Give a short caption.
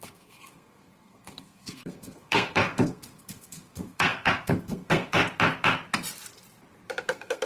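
Kitchen knife chopping thawed shrimp on a wooden cutting board.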